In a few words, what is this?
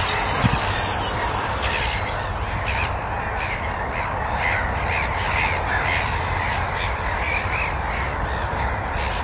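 birds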